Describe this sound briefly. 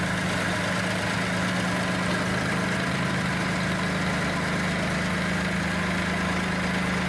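Yanmar D40 outboard motor running steadily with its cowling off.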